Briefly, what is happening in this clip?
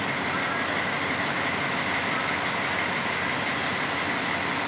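Diesel engine of an SU45 locomotive idling steadily at a standstill.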